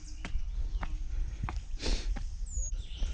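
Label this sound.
footsteps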